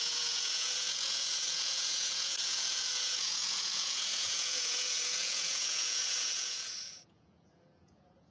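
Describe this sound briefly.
Electric angle grinder running, its abrasive disc grinding rust off a flat steel bar.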